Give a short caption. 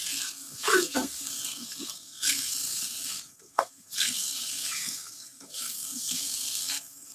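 Boiled chana dal being sautéed (bhuna) in a spiced tomato masala in a wok, sizzling faintly as it is stirred and tossed, with short scrapes of the spatula against the pan now and then.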